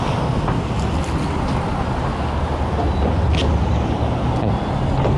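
A small community shuttle bus pulls up and runs at the stop with a low engine rumble over street traffic noise, with a few short squeaks and clicks, and its front doors open.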